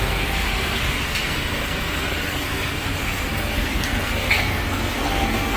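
Steady rain falling on the ground and on metal surfaces, with scattered drop taps and one sharper tap about four and a half seconds in, over a low steady rumble.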